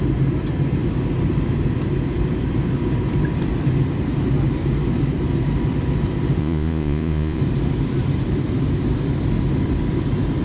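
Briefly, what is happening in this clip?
Jet airliner cabin noise heard from a window seat during the climb after takeoff: the engines and rushing airflow make a steady, deep roar with a faint steady hum higher up, unchanging throughout.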